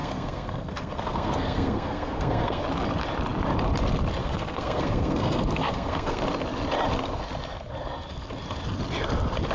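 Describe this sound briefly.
Wind buffeting the camera microphone over the tyres of a Trek Roscoe 7 electric mountain bike rolling fast on a dirt trail, with the bike clattering and rattling over bumps.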